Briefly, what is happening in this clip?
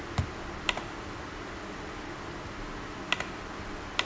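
Computer keyboard typing.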